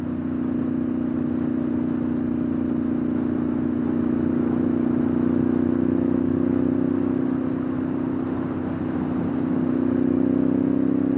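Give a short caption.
Ducati Monster 1100's air-cooled L-twin engine running steadily at cruising speed, heard from the rider's seat.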